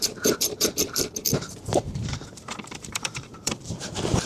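Ratchet wrench clicking in quick irregular runs as a loosened 10 mm bolt is backed out through a 3D-printed polycarbonate-carbon-fibre socket, with one sharper click near the end.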